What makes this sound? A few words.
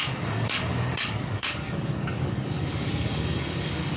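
hammer on anvil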